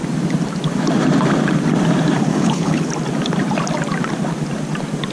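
Gentle splashing and lapping of river water at the bank, with many small scattered ticks and clicks, a little louder about a second in.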